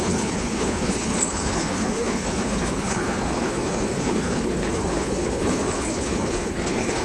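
Park toy train running, a steady rumbling rattle heard from on board the open car, with faint voices now and then.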